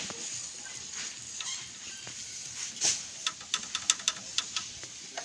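Sharp metallic clicks and taps of a steel wrench against the valve gear of a công nông tractor engine, as the adjusting screw and locknut below the valve springs are worked. About ten quick clicks come in an irregular run from about halfway in.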